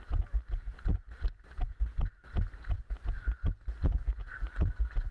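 A runner's footfalls on a wet, muddy trail: heavy, regular thuds about three a second.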